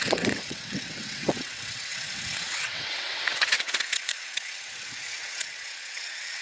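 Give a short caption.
Outdoor ambience: a steady high-pitched hiss throughout.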